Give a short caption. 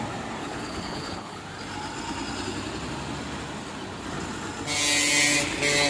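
Diesel engine of a Caterpillar motor grader running steadily as it drives over and spreads loose bituminous macadam.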